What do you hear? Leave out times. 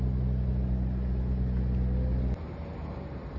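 Soft clicks and taps of a metal fork on a plate, with one sharp click.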